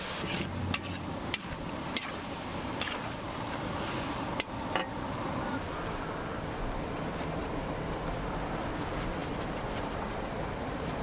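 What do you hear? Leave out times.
Food stir-frying in a large steel wok: a steady sizzle.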